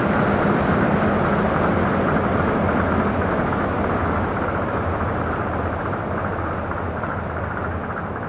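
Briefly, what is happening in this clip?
Rubber-tyred Tokyo Monorail train passing by on its elevated concrete guideway.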